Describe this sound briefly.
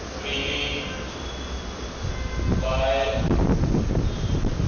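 Whiteboard marker squeaking in short strokes as words are written.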